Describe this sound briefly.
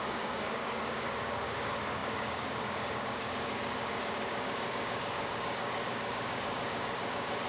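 Inboard boat engine running steadily on its first test run after installation.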